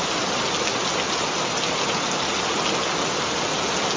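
Steady rain falling: an even, unchanging rain ambience.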